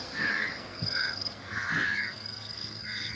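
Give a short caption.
A flock of crows cawing continuously, many short harsh calls overlapping as they gather to feed on scattered bread.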